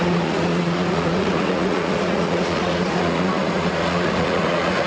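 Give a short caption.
A pack of speedway stock cars racing around a dirt oval, their engines revving up and down as they lap.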